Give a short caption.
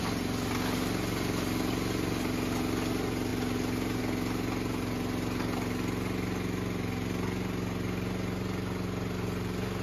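Wado SX1392 tracked snowblower engine running steadily.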